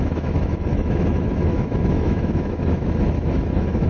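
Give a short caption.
UH-60 Black Hawk helicopter in flight, heard from on board: a steady low drone of rotor and turbine engines, with a faint steady whine over it.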